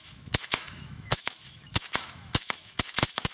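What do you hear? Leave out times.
Suppressed 300 AAC Blackout short-barreled AR-15 rifle with a Yankee Hill Phantom 30-cal suppressor, fired semi-automatically from a magazine loaded with alternating subsonic and supersonic rounds.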